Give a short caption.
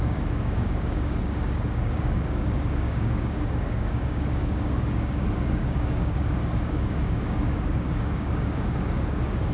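Car ferry's engines running steadily, heard on board as a deep, even rumble with a steady hum.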